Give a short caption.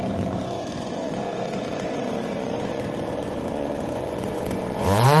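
Two-stroke chainsaw idling.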